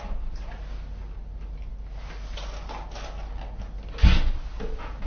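Wooden wobble board knocking and rattling under a dog as it stands on it eating kibble, with light clicks and clinks of kibble and a steel bowl; a heavy thump about four seconds in and a smaller knock about a second later.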